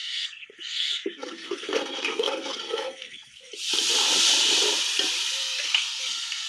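Water ladled into a pot of hot ghee, fried onions and spices (biryani tadka), bursting into a loud sizzling hiss about halfway through that slowly dies down. Before it, water is scooped with a steel ladle.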